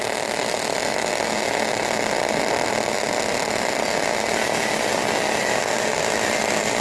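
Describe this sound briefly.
MIG welding arc crackling steadily on a downhill hot pass in a vertical steel groove joint.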